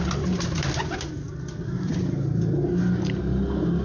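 Domestic pigeons cooing in a loft, a low steady murmur of calls, with a few sharp clicks in the first second or so.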